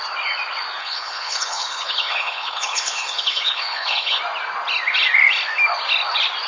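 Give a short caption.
Many small songbirds chirping and trilling in quick, overlapping calls over a steady soft wash of sea, with a thin constant high tone like an insect's drone.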